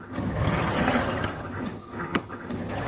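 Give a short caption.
1948 American Flyer No. 350 Royal Blue S-gauge locomotive and its cars running around the track: a loud, steady motor hum and wheel rattle that briefly dips now and then, the engine running again after service.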